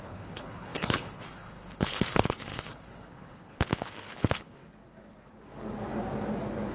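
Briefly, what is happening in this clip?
Stick-welding arc on cast iron with a nickel electrode: several short bursts of sharp sputtering crackle as the rod is struck and runs briefly.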